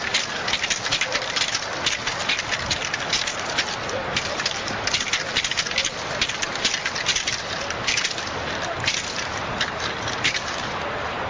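Rapid, repeated sharp cracks of a decoy's split-bamboo stick being struck and rattled while a dog holds its bite on the padded suit. Near the end, a brief high steady tone sounds.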